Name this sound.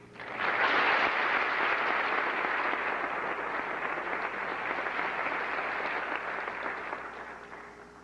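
applause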